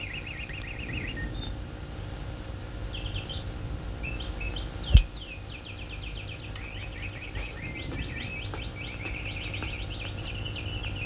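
Songbirds chirping in fast trills, a short run near the start and then almost continuously through the second half. One sharp knock comes about halfway through.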